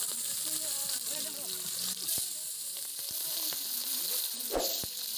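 Food frying in hot oil, a steady sizzling hiss, with a sharp knock about four and a half seconds in.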